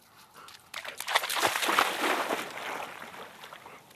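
A dog splashing into shallow lake water: a burst of splashing starts about a second in, is loudest for a second or so, and then dies down as the dog swims off.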